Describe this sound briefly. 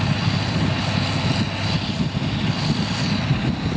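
Claas Challenger 75E crawler tractor's diesel engine running steadily under load while pulling a wide cultivator through stubble, with only small swells and dips in level.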